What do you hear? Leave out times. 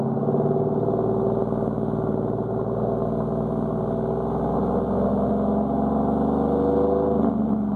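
2015 Chevy Silverado's 5.3L EcoTec3 V8, warm, through Kooks long-tube headers and a Jones JT3030 turbine muffler.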